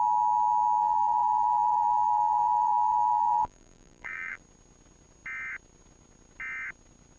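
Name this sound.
emergency alert tone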